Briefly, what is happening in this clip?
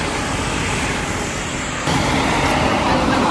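Roadside traffic noise.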